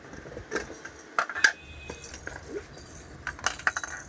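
Hard plastic toy pieces clicking and clacking against each other and the glass counter as they are handled. There are a couple of sharp clicks about one and a half seconds in, and a quick cluster more near the end.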